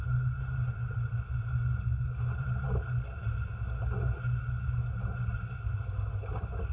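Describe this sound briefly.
Wind buffeting the microphone and water rushing and splashing along the hulls of a folding trimaran sailing fast through chop.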